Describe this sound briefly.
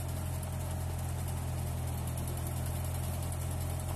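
Yanmar rice combine harvester's diesel engine running steadily, a constant deep drone with a faint steady whine on top.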